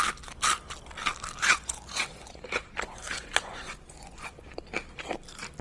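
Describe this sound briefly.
Close-miked biting and chewing of a crispy fried chicken nugget.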